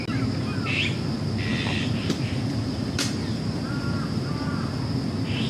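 Steady high-pitched insect trilling with short chirps over it, and a single sharp click about three seconds in.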